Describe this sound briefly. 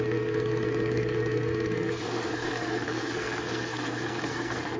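Cassida desktop bill-counting machine running a stack of paper bills through its feeder.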